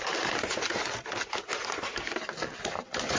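Brown wrapping paper crinkling and rustling as it is unfolded by hand, a dense run of crackles that stops shortly before the end.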